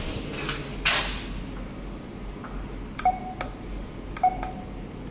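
Fingerprint and keypad attendance terminal giving two short beeps about a second apart, each with a click. A brief rustle comes before them.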